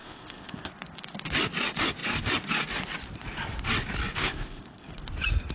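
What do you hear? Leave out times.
Twig campfire crackling, with frequent sharp, irregular pops.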